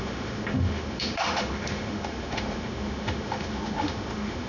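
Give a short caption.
Irregular clicks and taps of scissors working at the plastic cap and seal of a plastic disinfectant jug standing in a stainless steel sink.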